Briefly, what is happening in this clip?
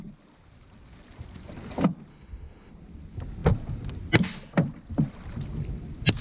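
Water churning and splashing as a hooked alligator thrashes beside the boat.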